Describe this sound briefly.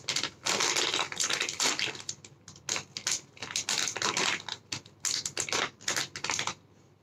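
Plastic instant-noodle wrapper crinkling and tearing as it is pulled open by hand.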